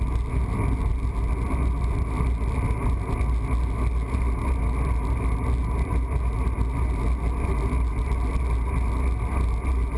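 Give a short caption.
Steady wind and road noise of a road bicycle rolling along pavement, heard on a handlebar-mounted camera: a constant low rumble with a steady hum higher up and no break.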